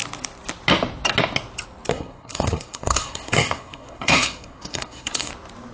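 Foil wrapper of a trading-card pack crinkling and tearing as it is opened by hand: an uneven run of sharp crackles and rustles, with the loudest ones just past the middle.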